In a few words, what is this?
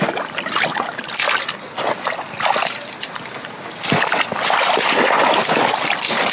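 footsteps in slush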